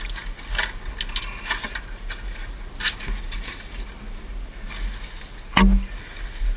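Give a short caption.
Rustling riding gear and scattered clicks of handling close to a helmet-mounted camera, over a low rumble.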